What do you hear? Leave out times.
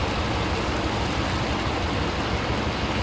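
Steady rushing of floodwater from a broken water main running along the street, an even wash of noise with a low hum underneath.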